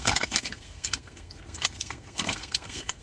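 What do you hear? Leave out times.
Irregular clicks, knocks and rustling of split firewood logs and packaging being handled and moved about.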